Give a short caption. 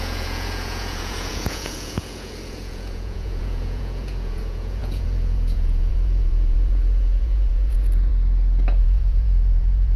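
A 2003 Mazdaspeed Protege's turbocharged 2.0-litre four-cylinder engine idling steadily.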